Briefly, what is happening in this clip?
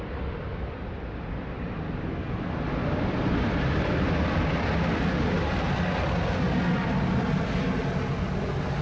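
KLM Cityhopper Embraer E-Jet's twin turbofan engines landing: a steady jet rush through approach and touchdown.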